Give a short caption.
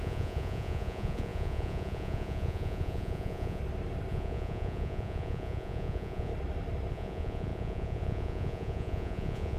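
Semi-truck's diesel engine idling steadily, heard from inside the cab.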